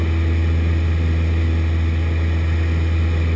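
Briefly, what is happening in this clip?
Steady drone of a high-wing light aircraft's engine and propeller in flight, heard inside the cabin.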